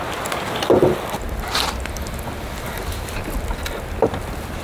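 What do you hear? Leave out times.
Wood knocking against wood as a branch is handled and set against a log roof: a few separate sharp knocks.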